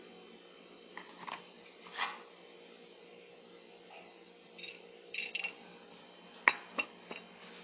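Plastic rice paddle knocking and scraping against a plastic mixing bowl while stirring cornstarch into a mashed potato mixture: a scattering of short clicks, the sharpest about six and a half seconds in. A steady low hum runs underneath.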